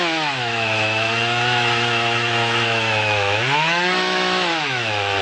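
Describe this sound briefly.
Husqvarna two-stroke gas chainsaw revved to full throttle.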